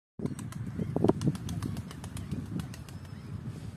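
Pigeon wings flapping, a quick run of sharp wing claps over a low rumble, starting after a brief silent gap.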